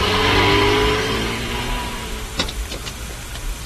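Car engine accelerating away, its pitch rising gently as it fades out. A few sharp clicks follow near the end.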